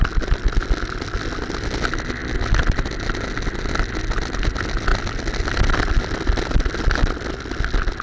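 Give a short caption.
Go-kart engine running while the kart is driven, picked up by a camera mounted on the kart. Loud throughout, with constant fine rattling from the kart's vibration.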